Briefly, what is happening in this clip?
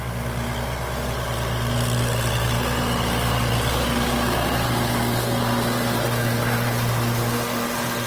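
Kubota L2501 tractor's three-cylinder diesel engine running steadily under load while driving a rear finishing mower.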